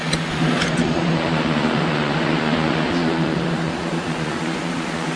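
Steady machine hum with a hiss, like a fan or air conditioner running, with a couple of faint clicks in the first second.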